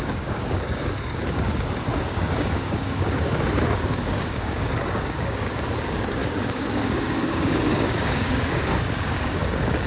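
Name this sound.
motorcycle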